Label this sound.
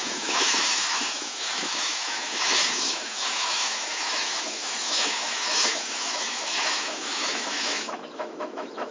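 steam train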